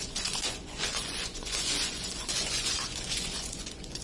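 Small clear plastic bags of diamond painting drills crinkling irregularly as they are picked up, handled and laid down in a row on a table.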